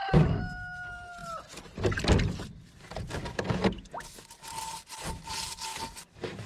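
A parts-washer brush scrubbing a wagon wheel hub in solvent, in a run of uneven strokes. A rooster crows once at the start, one call of over a second.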